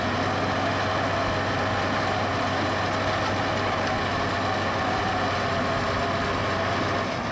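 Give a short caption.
Caterpillar 815B soil compactor's diesel engine running steadily under load as it works fill.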